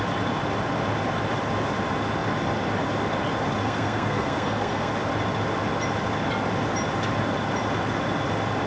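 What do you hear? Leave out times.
Small 'Kaluga' diesel shunting locomotive running, heard from inside its cab as a steady low engine rumble.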